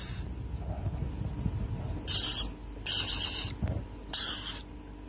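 Rainbow lorikeet chick giving short, hissy, high-pitched feeding calls with a thin whistle in them, five times, each under a second, while it drinks nectar mix.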